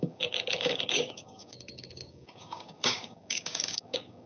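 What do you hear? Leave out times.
Plastic and glass containers being handled: scattered clicks, taps and clinks.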